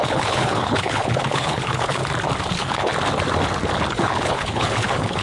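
A stream of water gushing from a discharge pipe and splashing into a pond, flushing bait shiners out with it. It comes on suddenly and then runs steadily.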